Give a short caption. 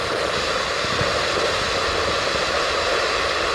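Firework fountain spraying gold sparks: a steady hiss that slowly grows louder.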